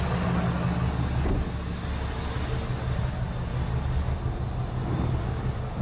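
Rollback tow truck's engine idling with a steady low rumble, heard from just outside the truck, with one short clunk about a second in.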